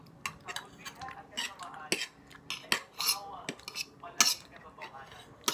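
Metal forks clinking and scraping against plates as noodles are twirled and lifted, in irregular sharp clicks, some ringing briefly, with the loudest about two-thirds of the way through.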